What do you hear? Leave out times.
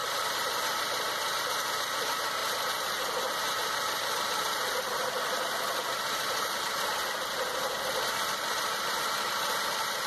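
Four-cylinder car engine idling rough with a misfire, while its spark plug wires are pulled off one at a time to find the dead cylinder.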